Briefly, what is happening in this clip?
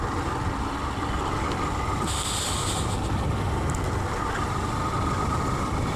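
Honda CG 160 Fan's single-cylinder four-stroke engine running at a steady cruising pace, with wind and road noise over the mic on a dirt road.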